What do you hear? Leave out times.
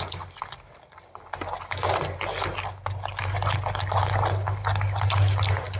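Young macaques chewing and biting into broccoli florets and carrot, with many small irregular clicks of eating, and two sharp knocks.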